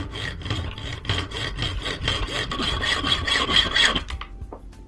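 A small framed hand saw cutting through a threaded metal hex standoff clamped in a vise: quick back-and-forth rasping strokes that stop about four seconds in.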